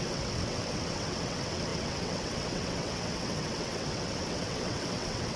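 Muddy floodwater of a stream in flash flood rushing over rock rapids, a steady, unbroken rush of water, with a steady high-pitched drone above it.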